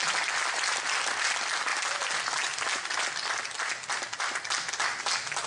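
Audience applauding, dense clapping that thins out near the end.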